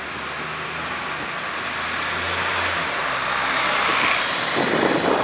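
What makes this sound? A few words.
bus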